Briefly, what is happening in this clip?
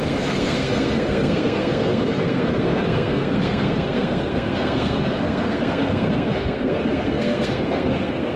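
R32 subway train running at speed through a tunnel: a steady, loud rumble of wheels on the rails.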